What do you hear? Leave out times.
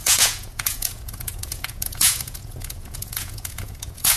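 Logs burning in a fireplace, crackling with irregular sharp pops, several of them loud, over a faint steady low rumble.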